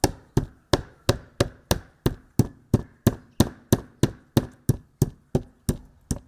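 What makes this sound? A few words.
meat mallet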